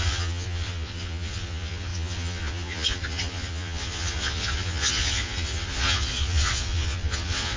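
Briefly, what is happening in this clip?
Mustard green leaves and stems rustling and crackling as whole plants are pulled up and gathered by hand, with scattered sharp clicks.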